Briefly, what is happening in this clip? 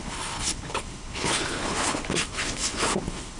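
Paper pages of a thick book being leafed through and handled, with soft rustling and occasional sharp taps and bumps.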